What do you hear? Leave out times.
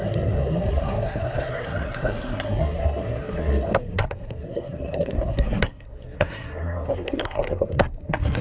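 Steady muffled underwater rumble and bubbling around an air-fed sea-walker diving helmet.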